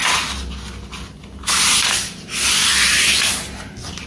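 Hands sliding over a folded sheet of letter-size paper, pressing the fold into a crease: two rubbing swipes of about a second each in the middle, with a few soft paper clicks.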